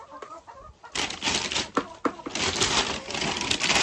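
Chickens clucking, with two short sharp clucks close together about two seconds in, over a steady hiss that comes in after the first second.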